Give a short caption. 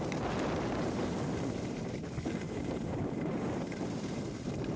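Wind rushing over the microphone of a camera carried by a moving skier.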